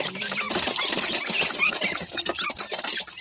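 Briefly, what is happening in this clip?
Francolin chicks giving a few short calls.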